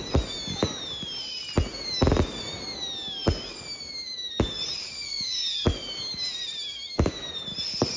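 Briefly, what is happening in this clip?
A volley of firework shots going off in quick succession.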